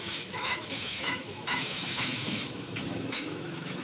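Felt-tip marker scratching across a plywood crate in a few short, uneven strokes, over faint street noise.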